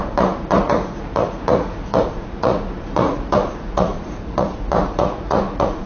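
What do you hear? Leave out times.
Pen writing on an interactive board's screen.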